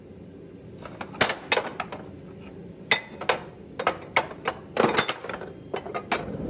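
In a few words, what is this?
forge and metalwork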